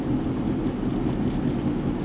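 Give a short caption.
Heavy wind-driven rain beating on a moving car, a loud steady rush.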